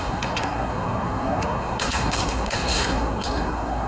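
Hand ratchet clicking in short, irregular spells as a socket runs down the 10 mm bolts holding the ignition coils, snugged by feel to about 7 foot-pounds rather than with a torque wrench.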